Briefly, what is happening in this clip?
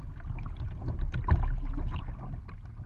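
Water slapping and splashing against the plastic hull of a sit-on-top kayak paddled through choppy water, in irregular loud surges, with the dip and pull of the paddle strokes.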